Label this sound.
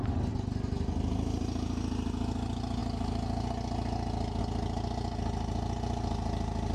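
rotary engine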